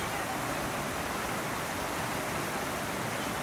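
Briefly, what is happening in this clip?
Steady rushing background noise with no distinct events, with faint indistinct voices mixed in.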